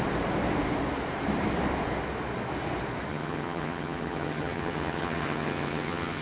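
Inside an MTR M-Train metro car under way: the steady rumble of wheels on rail and running gear, with a few faint clicks about four and a half seconds in.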